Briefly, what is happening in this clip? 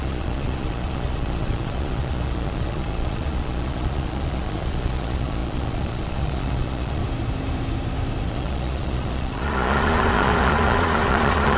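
Steady low rumble inside a railcar.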